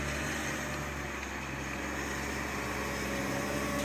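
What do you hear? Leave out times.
Prinoth Bison snow groomer's diesel engine running with its reversing alarm beeping steadily.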